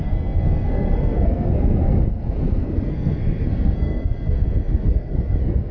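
Airflow hitting an action camera's microphone in paraglider flight: loud, steady wind noise, heaviest in the low range, with a brief dip about two seconds in.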